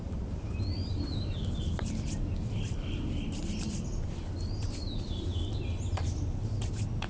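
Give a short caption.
Small birds chirping again and again in short, curved calls over a steady low hum.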